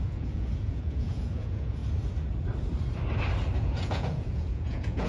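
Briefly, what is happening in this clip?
Freight cars of a Union Pacific local train rolling past close by: a steady rumble of steel wheels on rail.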